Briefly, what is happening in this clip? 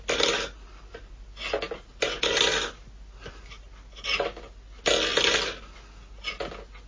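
A metal bowl scraping and clattering on a wooden floor in irregular short bursts.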